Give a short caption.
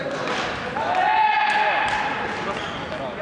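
Badminton rally on a wooden gym floor: a string of sharp racket hits on the shuttlecock and footfalls on the court.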